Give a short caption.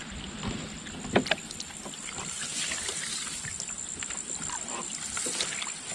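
Kayak being paddled through shallow river water.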